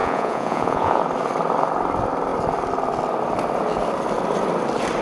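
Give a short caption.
Skateboard wheels rolling on a smooth concrete floor, a steady rumble.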